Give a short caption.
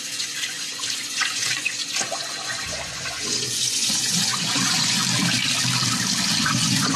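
Tap water running into a pot of rice in a stainless steel sink while the rice is washed by hand.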